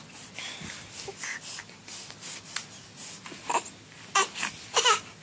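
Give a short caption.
Two-to-three-month-old baby cooing.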